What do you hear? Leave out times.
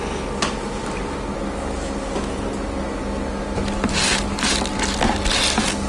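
Close, wet sounds of juicy mango and juice: squishing, dripping, and juice poured from a carton into a glass.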